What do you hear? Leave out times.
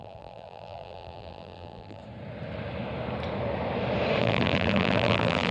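A semi truck pulling a tank trailer drives past on the highway.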